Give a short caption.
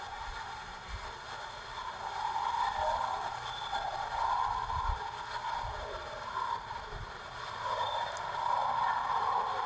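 Rolls-Royce RB211 turbofan engines of a Boeing 757 at takeoff power during the takeoff roll: a steady, loud jet rumble.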